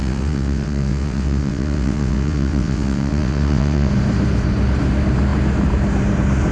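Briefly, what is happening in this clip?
Diesel engine of a new Cat D3 crawler dozer running steadily under load as it pushes a pile of dirt, growing slightly louder as the machine approaches.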